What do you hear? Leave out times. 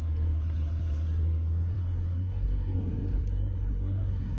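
Compact wheel loader's diesel engine running, heard from inside the cab, with heavy low rumble; its pitch rises and falls several times as the engine speeds up and drops back.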